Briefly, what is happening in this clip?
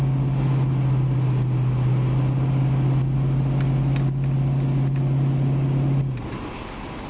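Car engine and exhaust droning steadily while driving, heard from inside the cabin over tyre and wind noise.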